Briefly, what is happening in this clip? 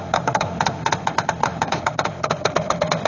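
1967 Yamaha YR1 350's two-cylinder two-stroke engine idling with the baffles out of its mufflers, a steady, rapid train of sharp exhaust pops that sounds pretty tough. The motor sounds nice, with no excessive piston slap.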